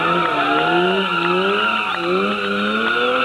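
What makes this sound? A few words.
car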